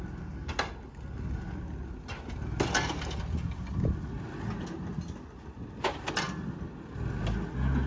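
A machine's engine running steadily as it strains to lift a truck cab that is still held to the chassis by unhooked lines. A few sharp knocks sound over it, about a half, two and a half and six seconds in.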